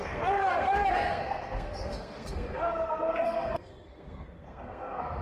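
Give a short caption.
Basketball game sounds in a large sports hall: a basketball bouncing on the wooden court, with players shouting and calling out, echoing.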